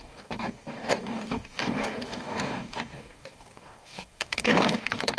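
Knocks and plastic rattles from a white plastic jerry can being handled where it hangs on a scooter, with a quick burst of sharp clatter about four and a half seconds in.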